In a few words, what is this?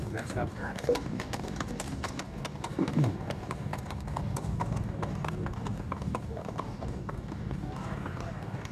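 horse hooves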